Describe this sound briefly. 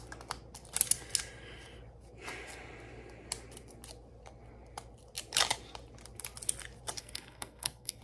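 Plastic wrapping and stickers being peeled and torn off a plastic surprise ball by hand.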